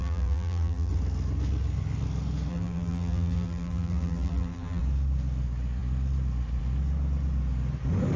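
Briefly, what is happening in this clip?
Supercharged LS3 V8 of a Chevrolet Impala idling with a deep, steady rumble.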